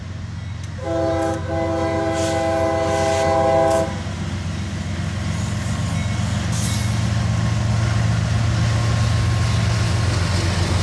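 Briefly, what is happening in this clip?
Diesel locomotives of a loaded CSX coke train sounding a multi-chime air horn in the grade-crossing pattern of long, long, short, long over the steady rumble of their engines. The engines grow louder as they near.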